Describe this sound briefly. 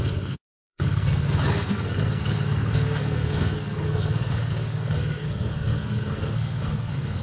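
Steady low engine-like hum throughout, with a run of short splashes and scrabbles late on as a puppy paddles through shallow pond water and climbs out onto the bank.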